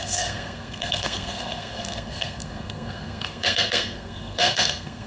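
Sharp clicks and taps of small plastic objects being handled: a pair about a second in, then a quick cluster of three or four and a couple more near the end.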